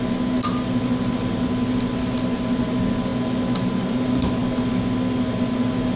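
A few sparse small clicks and ticks as a precision screwdriver tightens a tiny M2 screw into its nut, the sharpest about half a second in, over a steady low hum.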